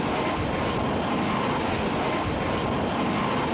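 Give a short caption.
Airbus A220-300 airliner on approach, its Pratt & Whitney PW1500G geared turbofan engines giving a steady, even engine noise with a faint steady whine in it.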